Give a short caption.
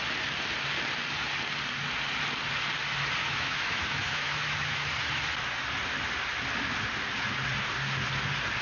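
HO scale model trains running on track: a steady rushing hiss of small metal wheels rolling on the rails, with a faint low motor hum that shifts in pitch.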